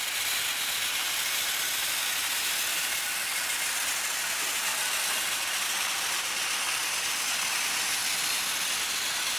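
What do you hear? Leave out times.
Motorised plastic toy trains running together on plastic track: the small gear motors whir and the wheels clatter steadily.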